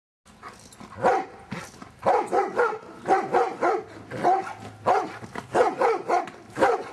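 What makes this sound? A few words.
dog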